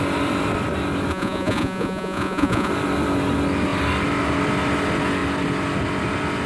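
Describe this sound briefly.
Twin Yamaha 200 hp outboard motors running steadily at speed, a constant drone over the rush of wake water and wind.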